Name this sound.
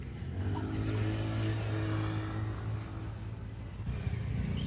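motorcycle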